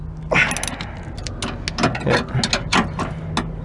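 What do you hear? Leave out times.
Hand ratchet clicking in short bursts of strokes as a tow hook's mounting bolt is tightened.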